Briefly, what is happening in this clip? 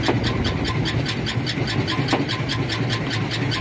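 Jaw-type rock crusher running: a steady machinery drone with a rapid, even clatter, with no pause or change.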